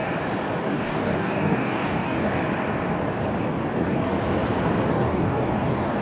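Jet engine noise from a Boeing 787-9 with Rolls-Royce Trent 1000 engines on landing approach: a steady, rushing roar that grows slightly louder as the airliner passes low overhead.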